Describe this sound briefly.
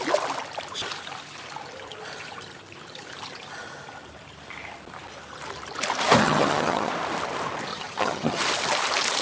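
Pool water splashing and sloshing as a person swims close by.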